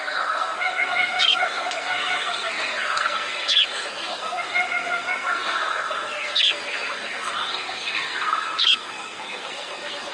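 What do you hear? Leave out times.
A dense chorus of small birds chirping and twittering.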